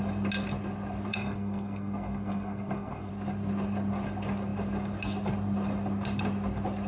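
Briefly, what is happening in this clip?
Midea front-loading washing machine tumbling a wet load during the rinse.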